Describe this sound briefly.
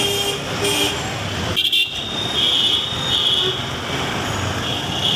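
Road traffic with vehicle horns honking again and again: about six short high-pitched honks over the steady noise of engines.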